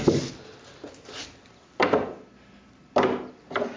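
Four short wooden strokes and knocks with sharp starts, a second or so apart: a hand plane skewed along a board's edge to trim a bevel, then tools handled on the wooden bench as the bevel is checked with a bevel gauge.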